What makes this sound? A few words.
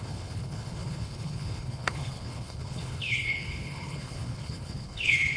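animal call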